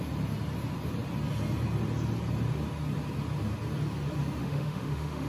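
Prusa i3 MK3S+ 3D printer's stepper motors running with a steady low hum while it calibrates the Z axis.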